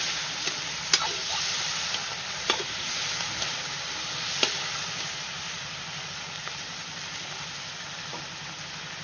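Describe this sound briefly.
Onions and capsicum sizzling in a hot iron kadhai just after soy sauce is poured in.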